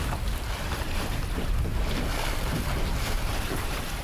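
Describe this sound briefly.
Wind buffeting the microphone over the rush of choppy water along the hull of a small sailing skiff under way, with frequent splashes as the bow meets the waves.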